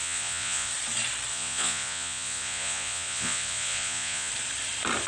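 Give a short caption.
Sliced bitter gourd (ampalaya) sizzling in a hot pan as it is stir-fried, a steady hiss.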